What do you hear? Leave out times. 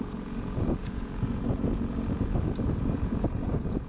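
Evinrude E-TEC 60 two-stroke outboard running at raised idle in its automatic winterization fogging mode.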